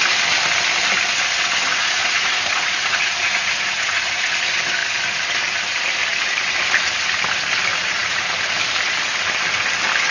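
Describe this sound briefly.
Chicken drumsticks frying in hot oil in a nonstick pan: a steady, dense crackling sizzle that slowly gets quieter.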